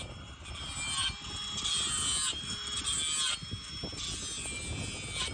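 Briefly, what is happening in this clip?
Ryobi cordless angle grinder's cutting disc biting into a galvanised steel pipe fence post.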